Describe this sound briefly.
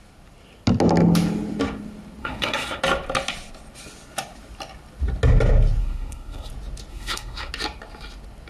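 Scattered knocks, clicks and rustles of small objects being handled and set down on a tabletop.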